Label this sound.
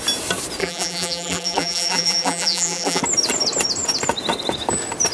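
tamping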